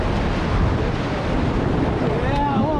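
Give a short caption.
Rushing white water of a river rapid churning around an inflatable raft, a steady loud wash of water noise with wind on the microphone.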